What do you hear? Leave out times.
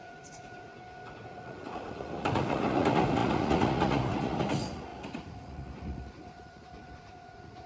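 Level-crossing warning bell ringing steadily on two tones while a Meitetsu Gamagori Line train crosses the railway bridge beside it.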